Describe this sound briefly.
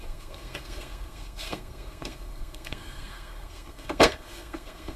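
Irregular small metallic clicks and knocks of pliers working on the metal dial-drive parts of a valve radio chassis, with a few sharper knocks scattered through.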